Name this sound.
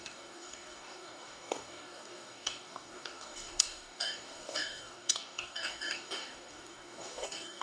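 utensils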